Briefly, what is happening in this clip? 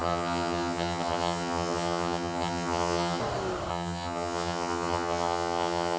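1964 Unimog's turbo diesel engine labouring as it climbs a steep, muddy slope.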